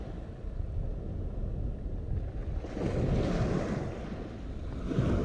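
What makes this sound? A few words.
ocean waves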